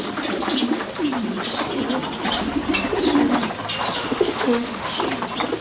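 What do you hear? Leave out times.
A flock of racing pigeons cooing continuously: many low coos overlapping, with frequent sharp clicks throughout.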